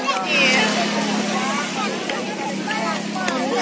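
Spectators' voices chattering and calling out around an outdoor football game, over a steady low engine hum.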